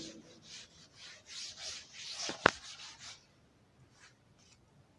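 Felt chalkboard duster rubbing over a blackboard in short back-and-forth strokes, about two a second, erasing chalk, with one sharp tap a little before the three-second mark; the rubbing stops after about three and a half seconds.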